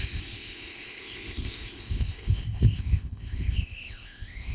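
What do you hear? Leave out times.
An Axial SCX24 micro crawler's small electric motor and gears whine as it climbs rough rock.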